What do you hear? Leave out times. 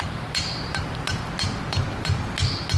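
Wooden stakes knocked into the ground with the back of a curved machete.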